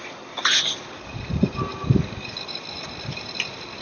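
A page of a paper colouring book being turned by hand: a brief papery swish just under a second in, then a few soft low bumps as the page is laid down and the book is handled.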